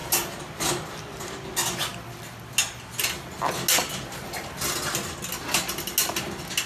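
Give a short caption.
Toy poodle puppies' claws clicking and scratching irregularly on a plastic slatted cage floor.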